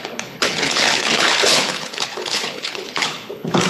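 Crinkling and rustling of paper-and-plastic sterilization pouches as a gloved hand picks up a packaged dental extraction forceps, coming in spells with a brief lull in the middle.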